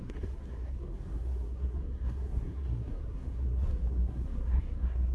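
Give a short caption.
Steady low engine and road rumble heard from inside a vehicle driving down a winding mountain road.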